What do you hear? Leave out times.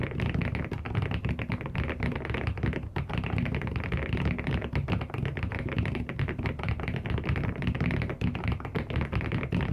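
Fast, continuous typing on a mechanical keyboard: a dense, unbroken stream of key clacks.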